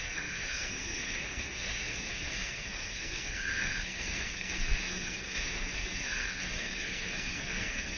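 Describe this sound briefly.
Steady rush and hiss of water under a knee board towed at speed behind a motorboat, at an even level throughout.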